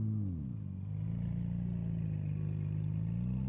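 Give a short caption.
Off-road race buggy's engine running.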